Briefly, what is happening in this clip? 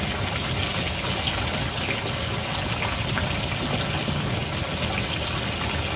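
Water trickling steadily.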